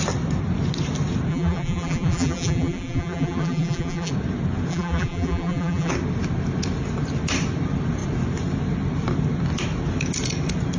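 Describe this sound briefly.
Small sharp clicks and taps of plastic figure parts and a metal pin tool being handled, scattered irregularly, as the leg of an Ocular Max Stellarus toy robot is opened to get at its knee-slider springs. A steady low hum sits under them.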